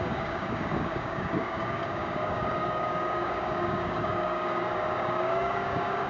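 Farm tractor's diesel engine running steadily under load as the tractor works through deep mud, its pitch rising slightly a little over four and a half seconds in.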